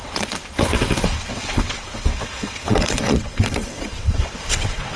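Knocks, clicks and rubbing from an action camera being handled and moved, over a low wind rumble on its microphone. The loudest knocks come about three seconds in.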